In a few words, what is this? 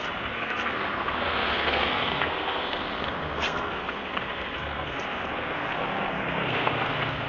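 motorcycle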